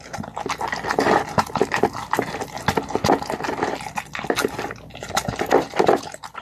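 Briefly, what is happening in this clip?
A dog eating soft, wet food (shredded chicken with rice and vegetables): quick, irregular chewing and wet smacking of the mouth, with a couple of brief pauses.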